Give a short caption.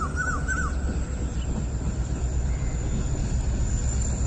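Low, steady rumble of the still-distant approaching train's diesel locomotive, growing slightly louder.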